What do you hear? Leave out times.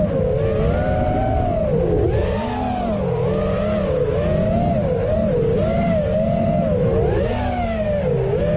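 Racing quadcopter's Emax 2205 2600KV brushless motors and propellers whining in fast flight.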